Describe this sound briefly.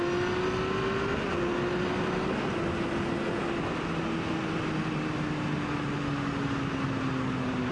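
Sport motorcycle engine running under way, with wind rushing over the helmet-mounted microphone.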